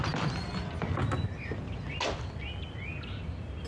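A few knocks and thumps from a screen door on a wooden porch, the loudest about two seconds in, with faint bird chirps behind.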